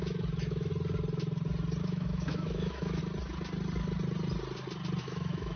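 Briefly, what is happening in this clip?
An engine running steadily with a fast, even pulsing drone, with scattered light clicks and clatter over it.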